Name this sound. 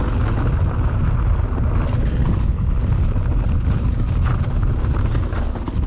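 mountain bike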